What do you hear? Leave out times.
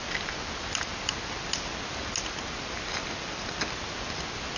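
Wood fire crackling in a steel fire ring.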